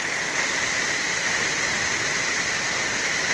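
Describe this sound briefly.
Heavy torrential rain pouring steadily, a dense even hiss.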